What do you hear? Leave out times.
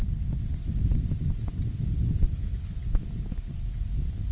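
Low, uneven rumble on a small action camera's built-in microphone as the camera moves.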